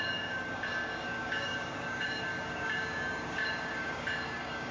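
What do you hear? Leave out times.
SunRail MP32PH-Q diesel locomotive pulling away with its bilevel coaches.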